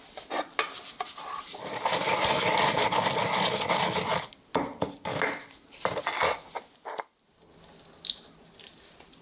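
Stone pestle grinding garlic cloves and salt in a stone mortar, a steady gritty grinding for about three seconds, followed by a run of sharp knocks of the pestle against the mortar. Faint light clinks near the end.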